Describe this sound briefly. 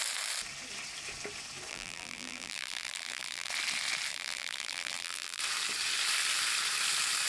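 Cauliflower florets frying in hot mustard oil in a kadai.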